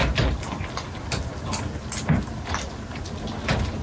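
Several kittens crunching dry kibble from a plate: faint, irregular small crunches and clicks, with one louder knock a little over two seconds in.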